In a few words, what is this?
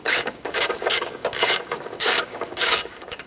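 ratchet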